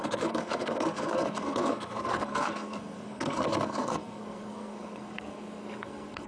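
Siamese cat scratching and pawing at the cardboard of a box: quick scratchy rustles for about three seconds, another short burst a little after the middle, then a few scattered taps near the end.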